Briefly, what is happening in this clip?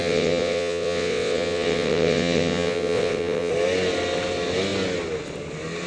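Ski-Doo Summit X 800R E-TEC two-stroke twin snowmobile engine running under load, its revs rising and falling with the throttle.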